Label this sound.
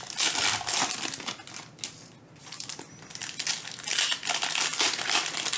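foil wrapper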